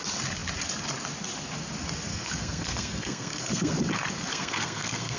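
Steady outdoor background hiss with scattered faint clicks and rustles, and a short louder low murmur about three and a half seconds in.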